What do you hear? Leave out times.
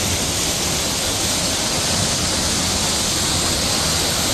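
Small seasonal waterfall that flows only after rain, pouring down a steep mossy rock face close to the microphone: a loud, steady rush of falling water.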